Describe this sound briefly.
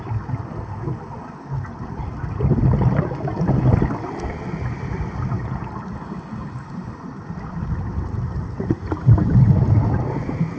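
Scuba regulator breathing heard underwater.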